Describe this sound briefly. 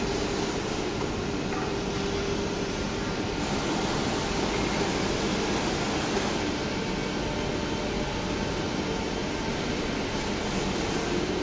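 CNC nesting router running and cutting a board, its spindle noise riding over a steady machine hum. A high hiss from the cut rises and falls several times as the head moves through its passes.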